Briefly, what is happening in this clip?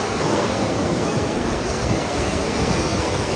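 Sea surf washing on a sandy beach as a steady hiss.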